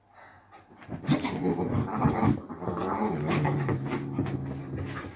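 Beagle puppy play-fighting with a kitten: scuffling and knocks start about half a second in, then a low, drawn-out growl lasting about two seconds, trailing off near the end.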